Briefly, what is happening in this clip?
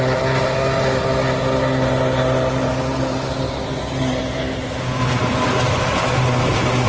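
Fendt 828 tractor working hard with its mounted Reco Mengele SH 40 chopper lifting first-cut silage: a steady engine and machine drone, joined by the Massey Ferguson 5711M tractor running alongside with the trailer.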